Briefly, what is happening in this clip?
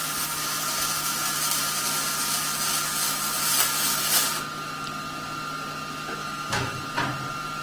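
MIG welding arc on aluminium from a Millermatic 211, a steady crackling buzz.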